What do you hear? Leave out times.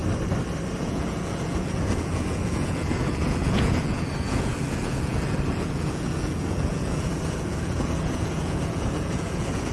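A 2018 Honda Africa Twin Adventure Sport's 998 cc parallel-twin engine running steadily at cruising speed on the move, mixed with wind rushing over the camera's microphone. There are a few brief sharp clicks.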